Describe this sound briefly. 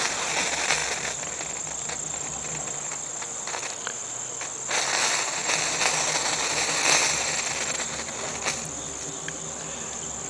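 Crickets trilling steadily at a high pitch.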